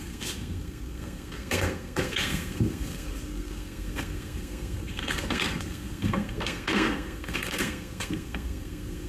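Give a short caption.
Scattered soft knocks and rustles of one person moving about on a stage and handling things at a table.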